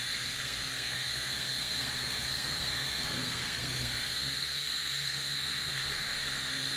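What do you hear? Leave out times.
Syma X1 quadcopter's four small brushed motors and propellers whining steadily in flight, the pitch wavering slightly with throttle, heard up close from a camera mounted on the craft, with uneven low rumbling under the whine.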